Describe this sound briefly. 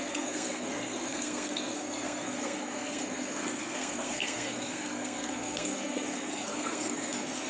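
Steady background hiss with a faint electrical hum, and light scratching of a graphite pencil on paper.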